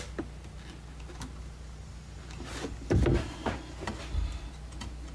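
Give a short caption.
Hands working a zip tie through a hole in a plastic laundry jug and a wooden paint stick: scattered light clicks and knocks of plastic and wood.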